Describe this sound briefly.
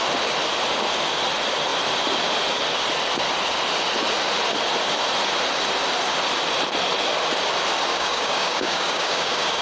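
Steady rush of flowing water, even and unbroken, with a few faint clicks along the way.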